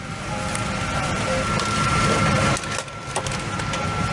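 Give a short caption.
Steady airliner cabin hum with a constant thin whine, broken by a few sharp plastic clicks from a seatback cup holder and in-flight entertainment handset being handled.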